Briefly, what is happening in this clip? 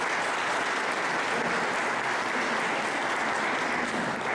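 Congregation applauding.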